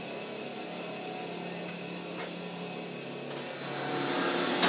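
BRAUN high-pressure billet grinding machine grinding a billet, the wheel running steadily against the metal over a constant low hum. The grinding grows louder about four seconds in.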